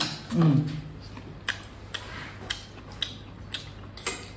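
Eating at the table: scattered sharp clicks of wooden chopsticks against a porcelain rice bowl, along with chewing, and a short hum from the eater about half a second in.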